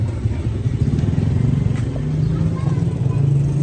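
A motor vehicle engine running with a low, steady rumble, a little stronger in the second half, with faint voices in the background.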